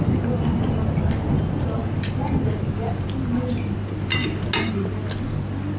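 Crickets chirping steadily: a high continuous trill with an even, rapid pulse. Two sharp clinks of a metal spoon on a plate come about four and a half seconds in.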